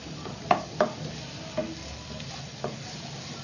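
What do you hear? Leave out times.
Chopped onions, green chillies and ginger-garlic paste sizzling in hot oil in a kadai while a wooden spatula stirs them.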